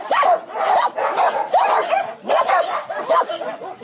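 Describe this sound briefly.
Many dogs barking together: a dense, unbroken chorus of overlapping barks.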